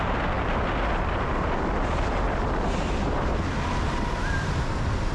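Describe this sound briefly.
Steady rush of wind on the microphone mixed with traffic and tyre noise from a car driving along a wet city street.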